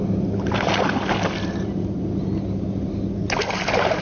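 A hooked bass splashing and thrashing at the water's surface while being reeled toward the boat, in two bursts, about a second in and again near the end, over a steady low hum.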